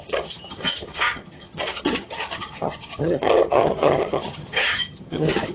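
Steel trowel scraping tile adhesive in a bucket and on the wall, in repeated uneven rasping strokes with occasional sharp clicks.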